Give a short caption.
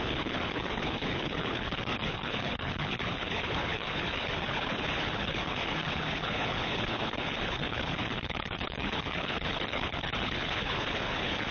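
Ducati 888 90° V-twin racing motorcycle at speed, heard through an onboard camera's microphone as a loud, distorted, steady roar of engine and wind rush.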